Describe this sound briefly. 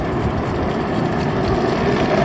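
Gauge 1 live-steam, gas-fired Accucraft Tornado locomotive running along the track with its train, a steady running sound that grows slowly louder as it approaches.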